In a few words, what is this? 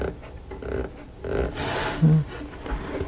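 breathing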